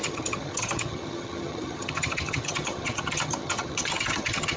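Computer keyboard keys clicking in quick runs of keystrokes, with short pauses between the runs.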